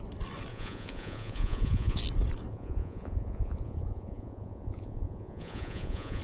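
Low rumbling noise with water sounds and a few scrapes as a hooked asp is fought on rod and reel, with louder scuffs about two seconds in and again near the end.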